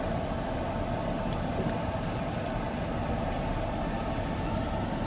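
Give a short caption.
Steady low rumble of road traffic.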